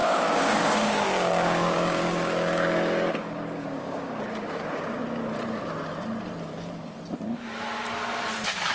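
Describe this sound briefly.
Gravel rally cars passing at speed, a Subaru Impreza and a Mitsubishi Lancer Evolution among them: the engines rev hard through the gears, with the pitch climbing several times, under a continuous spray of gravel.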